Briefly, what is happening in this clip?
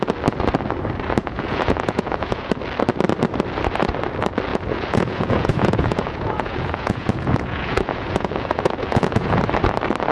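Fireworks going off: a dense, unbroken run of sharp bangs and crackles with deeper booms among them.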